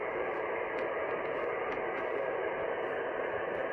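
Icom IC-7300 HF transceiver's speaker giving a steady hiss of band noise (static), tuned to an upper-sideband voice channel on the 20-metre band with no clear station coming through.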